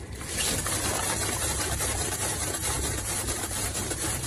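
Round acrylic-pour panel spinning on a turntable, flinging wet paint onto the plastic sheet around it: a steady whirring, pattering noise made of fine rapid ticks, starting about half a second in.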